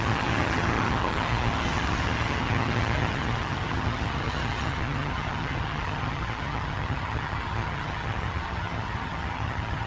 Vilnius, Lithuania, Rasos cemetery
Vilnius city soundscape from the grave of greatest lithuanian composer M. K Ciurlionis
Vilniaus apskritis, Lietuva